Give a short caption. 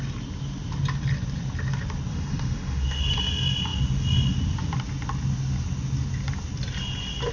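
Thick blended watermelon juice pouring from a mixer jar into a mesh sieve, a faint liquid pour, over a low steady hum.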